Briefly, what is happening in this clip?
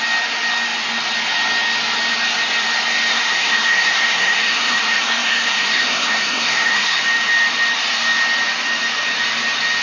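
Corded electric leaf blower running steadily, a rush of air with a high whine, used to blow-dry a dog's coat.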